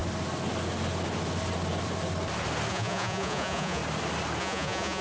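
Passenger boat's engine running with a steady low drone while under way, over the rush of water against the hull. The drone changes abruptly about two and a half seconds in, where the recording is cut.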